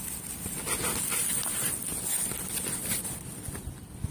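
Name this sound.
rustling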